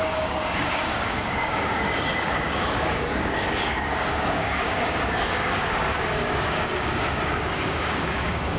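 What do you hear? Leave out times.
Airbus A320neo jet airliner touching down and rolling out, its engines making a loud, steady rush of noise.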